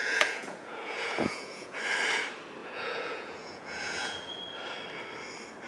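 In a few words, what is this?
breathing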